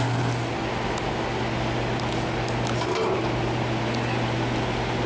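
2.5-ton Goodman heat pump's compressor running with a steady hum while the condenser fan motor stays off, the fault later traced to a bad defrost board. A few faint clicks sound over it.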